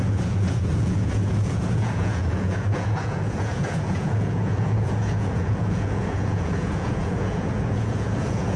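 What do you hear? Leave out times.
Inside a 1985 KTM-5M3 (71-605) tram in motion: steady rolling noise of steel wheels on the rails with a continuous low hum from the running gear, heard from within the passenger cabin.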